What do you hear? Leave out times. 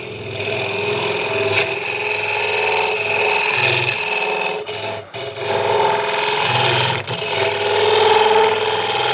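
Wood lathe turning while a ring-cutter hollowing tool cuts into end grain: a continuous scraping hiss of shavings over a steady hum.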